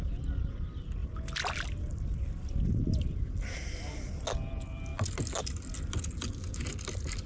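Water sloshing against a kayak hull over a steady low rumble, with several sharp knocks and splashes, the loudest about five seconds in, as a small fish is hauled up out of the water on the fishing line.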